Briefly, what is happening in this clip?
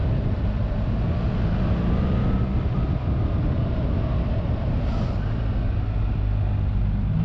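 BMW R 1300 GS boxer-twin engine running under way, its pitch climbing several times as it accelerates through the gears, over a steady rush of wind and road noise.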